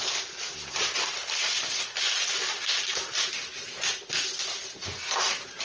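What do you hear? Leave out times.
Stiff brown kraft paper being rolled and pressed by hand into a tube on a tabletop: irregular rustling and crackling with frequent small taps and knocks.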